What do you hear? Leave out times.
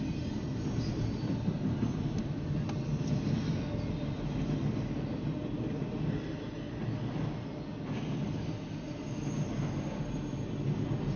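Double-stack intermodal freight cars rolling past: a steady rumble of steel wheels on the rails.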